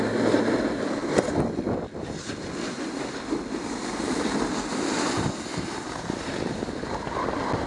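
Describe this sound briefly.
Wind rushing over an action camera's microphone while riding down a groomed ski piste, with the hiss and scrape of edges sliding over packed snow.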